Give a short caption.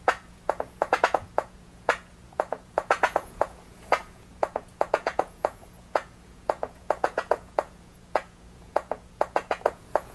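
Korg Volca Beats drum machine playing a loaded pattern.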